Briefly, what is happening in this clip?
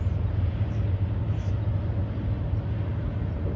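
Double-stack intermodal freight train rolling slowly past: a steady low rumble of wheels and cars on the rails.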